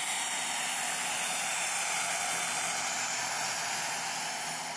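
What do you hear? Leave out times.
Turbine-powered RC model helicopter in flight: a steady high rushing sound from its small gas turbine and rotor, sliding up and down in pitch as it passes back and forth.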